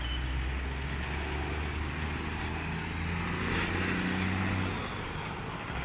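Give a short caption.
Heavy trucks' diesel engines and tyres passing close by on a highway.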